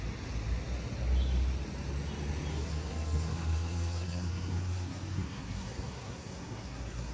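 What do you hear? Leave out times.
Road traffic on wet streets.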